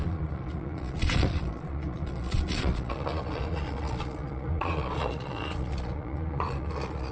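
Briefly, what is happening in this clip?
Kitchen knife chopping onion on a wooden cutting board.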